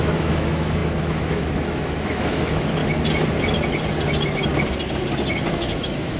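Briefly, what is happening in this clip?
Bus engine running on the road, heard from inside the bus, its pitch slowly falling.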